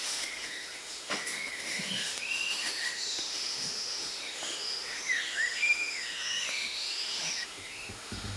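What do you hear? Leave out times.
Several woodland birds singing and calling, many short chirps and whistled phrases overlapping throughout.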